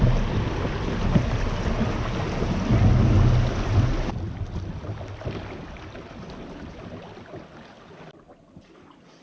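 Rushing water of a shallow, rocky river rapid, with low wind rumble on the microphone. About four seconds in it cuts to a quieter flow of open river that fades away.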